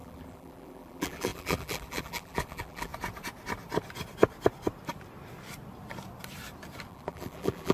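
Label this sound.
saw and knife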